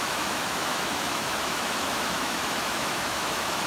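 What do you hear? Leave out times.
Steady rushing of a whitewater river running over rocks.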